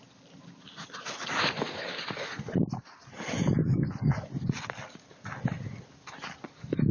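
A dog making short vocal noises close to the microphone, in irregular bursts, loudest near the end.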